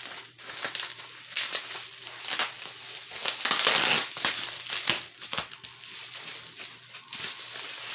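Plastic bubble wrap crinkling and crackling as it is handled and unwrapped by hand, in a run of irregular rustles that are loudest about three and a half seconds in.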